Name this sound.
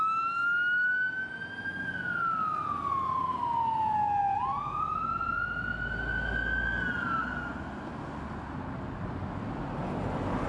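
fire engine siren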